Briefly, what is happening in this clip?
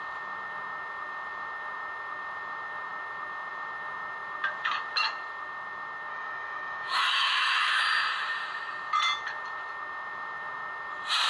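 Sound decoder of a Roco HO-scale model of the BB 22347 electric locomotive playing its standing sounds through the model's small speaker, over a steady hum.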